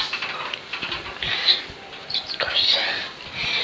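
A child whispering close to the microphone in short breathy bursts, with scattered clicks and rustles from the phone being handled.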